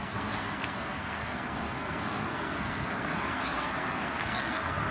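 Steady outdoor background noise: an even hiss with no distinct events.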